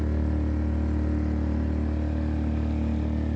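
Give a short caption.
Small motorboat's engine running at a steady speed under way: one constant, unchanging drone.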